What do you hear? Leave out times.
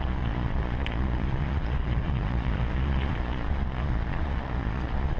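Wind rushing over the microphone of a camera on a moving bicycle: a loud, steady, deep rumble, with the tyres rolling on the path beneath and a few faint clicks.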